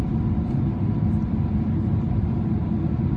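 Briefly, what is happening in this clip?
Steady cabin roar heard from a window seat of a Boeing 777-300ER in flight: airflow over the fuselage and the hum of its GE90-115B engines, with a faint steady whine above it.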